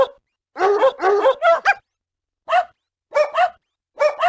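A dog barking in quick runs of two to five barks, with short pauses between the runs.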